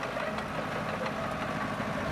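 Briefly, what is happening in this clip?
1970 Case 350 crawler loader's engine running steadily, its speed stepping up and down several times as the machine is worked.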